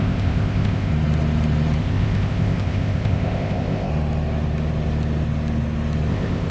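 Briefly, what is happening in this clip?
Piper light aircraft's piston engine and propeller droning steadily at a constant pitch, heard from inside the cabin in flight.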